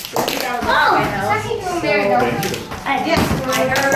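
A soccer ball kicked barefoot in a room, a sharp thud about half a second in, with another knock near the end. Children's voices call out excitedly in between.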